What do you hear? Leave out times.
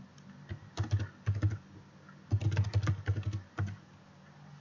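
Typing on a computer keyboard.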